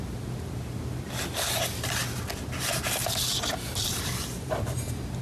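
Sheet of patterned cardstock being slid and repositioned by hand on a paper trimmer: a few soft paper rustles and scrapes.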